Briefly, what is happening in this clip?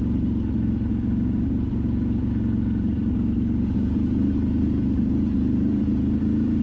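ATV engine running steadily under way.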